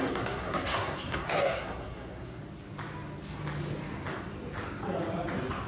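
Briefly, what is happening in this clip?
Table tennis ball going back and forth in a steady forehand rally: a quick, regular run of light ticks as the ball strikes the rubber bats and bounces on the table.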